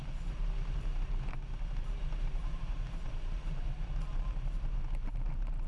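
Harley-Davidson Street Glide's V-twin engine running steadily as the motorcycle cruises, a deep rumble heard from behind the windshield.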